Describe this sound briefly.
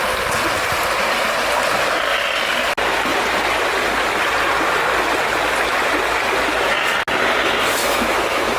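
Shallow river flowing over rocks: a steady rush of water.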